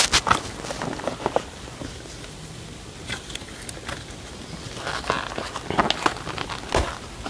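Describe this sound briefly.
Scattered rustles and crinkles of earbud packaging being handled.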